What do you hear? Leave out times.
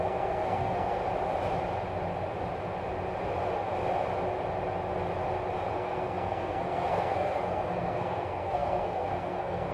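Running sound of a 413-series EMU motor car (MoHa 412) with MT54 traction motors, heard from inside the car while travelling at speed: a steady rumble and road noise.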